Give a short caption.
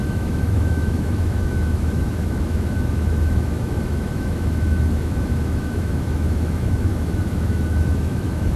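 Camera drone in flight: a steady high whine from its motors and propellers, held at one pitch, over a low rumbling noise that swells and fades.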